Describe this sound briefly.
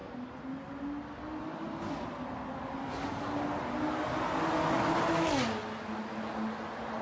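Mercedes-AMG GLC43's twin-turbo V6 breathing through a Fi Exhaust valvetronic cat-back with catless downpipe, accelerating hard toward the listener, its pitch climbing in steps through gear changes.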